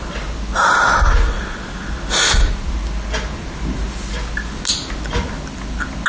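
A woman breathing out close to a phone microphone: a soft sigh-like exhale about half a second in and a short puff of breath near three seconds, followed by a couple of faint clicks.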